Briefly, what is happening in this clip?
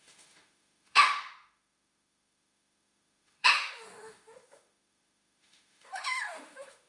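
Pug barking to demand food: a couple of faint sounds.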